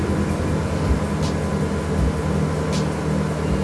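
Steady low hum with a faint high tone, and two faint ticks about a second and a half apart.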